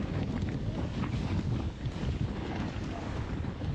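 Wind buffeting the camera microphone as a mountain bike is ridden fast down a loam trail, with scattered clicks and rattles from the bike and tyres on the ground.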